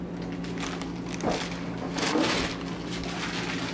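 Wrapping paper being torn and rustled as presents are unwrapped, in short ripping bursts, the loudest about two seconds in.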